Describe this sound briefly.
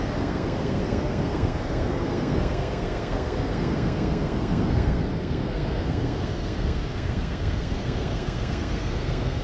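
Steady rushing noise of water released through a dam's open spillway gates and churning around a small boat, with wind buffeting the microphone.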